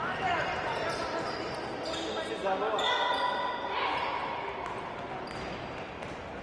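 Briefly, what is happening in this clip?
A handball bouncing on a sports-hall floor amid shouting from players and spectators, all echoing in the large hall.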